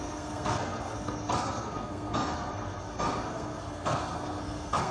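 Shoe-moulding machinery running in a steady rhythm: a short burst of noise a little more often than once a second, over a continuous low hum.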